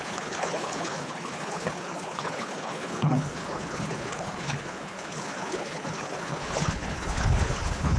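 Small creek running steadily over a shallow, rocky bed. There is a single knock about three seconds in, and a louder low rumble builds near the end.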